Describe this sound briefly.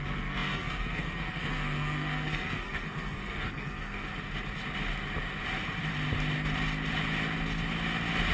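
Vespa PX scooter's two-stroke single-cylinder engine running on the move, under steady wind and road noise.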